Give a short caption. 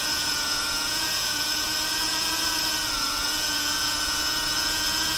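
BetaFPV Pavo360 cinewhoop drone's brushless motors and ducted propellers whining steadily in flight, the pitch wavering slightly up and down with throttle, heard close up from the camera riding on the drone.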